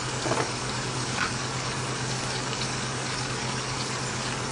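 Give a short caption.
Chuck roast searing in a hot cast-iron skillet, a steady sizzle over a constant low hum. A few light clicks.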